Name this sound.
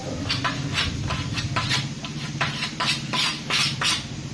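scraping filler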